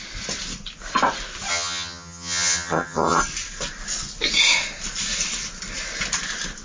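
Metal pots and utensils clinking and knocking together: several sharp strikes, a few of them ringing briefly, about one and a half seconds in and twice close together near the middle.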